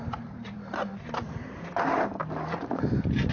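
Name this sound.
trowel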